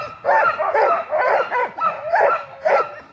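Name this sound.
dog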